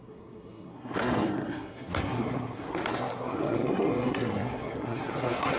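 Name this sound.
crowd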